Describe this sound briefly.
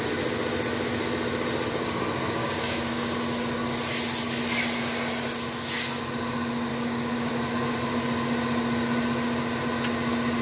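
Toyota 1AZ four-cylinder engine idling steadily, with a strong low steady tone, joined several times by a short high hiss that switches on and off.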